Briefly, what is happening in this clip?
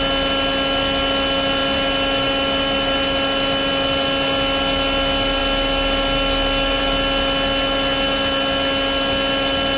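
Gildemeister GD 130 CNC lathe running: a steady hum and whine of several tones from its motors and drives.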